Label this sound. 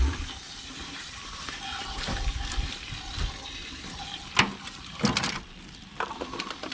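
utility vehicle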